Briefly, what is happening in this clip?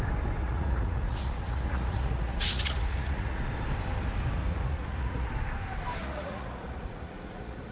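Car driving along a city street: a steady low road and engine rumble.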